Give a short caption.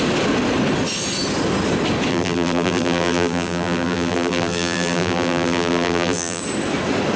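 Freight cars rolling past at close range: a steady loud rumble and clatter of steel wheels on the rails, with a few brief high wheel squeals.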